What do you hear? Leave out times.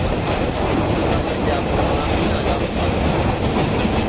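Passenger train running at speed over a steel truss girder bridge.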